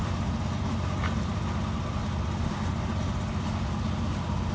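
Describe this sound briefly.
Steady low mechanical hum, like a motor idling.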